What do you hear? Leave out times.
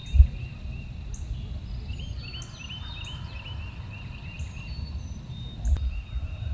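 Wild turkey gobbling.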